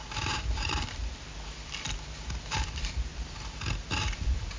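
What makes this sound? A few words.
carving knife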